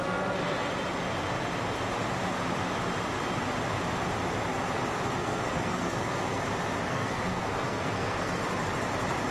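Semi-truck diesel engines running as tractor-trailers roll slowly past, a steady, unbroken noise.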